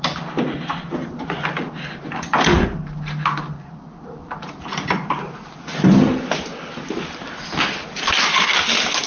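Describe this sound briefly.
Scattered knocks, clicks and a few thumps of hands-on handling work as a plug adapter and light cord are fitted overhead.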